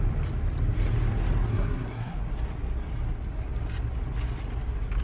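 Steady low rumble of a car heard from inside the cabin, with a few faint light clicks.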